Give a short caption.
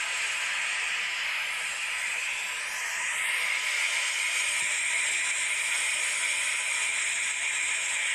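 Engine-room machinery of a ship running, a loud, steady hissing noise with a thin high whine and no breaks.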